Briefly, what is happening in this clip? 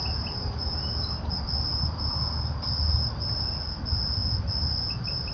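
Crickets chirping in a steady, high-pitched, evenly pulsed trill, over a constant low background rumble.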